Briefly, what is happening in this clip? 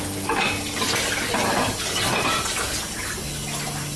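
Kitchen faucet running into a sink during hand dish-washing.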